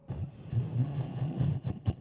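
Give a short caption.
A man sobbing and breathing hard close to a handheld microphone, with a run of short catching gasps.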